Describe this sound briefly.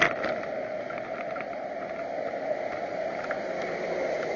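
Steady rush of riding wind and city street traffic picked up by a camera on a moving bicycle.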